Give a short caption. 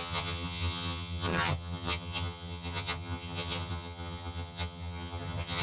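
Handling noise of a phone held by hand inside a car.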